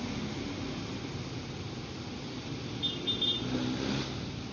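Street traffic on a wet road: jeepneys and other vehicles pass close by with engines running and a steady hiss. About three seconds in comes a short, high-pitched double beep.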